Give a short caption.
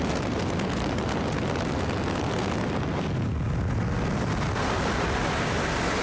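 Hurricane-simulator chamber blowing wind at Category 5 strength, about 150 to 159 mph: a steady, dense rush of air with heavy wind buffeting on the microphone.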